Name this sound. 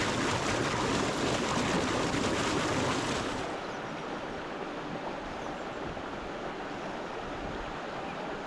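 stream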